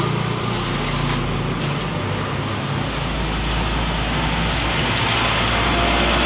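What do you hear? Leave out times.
Road traffic.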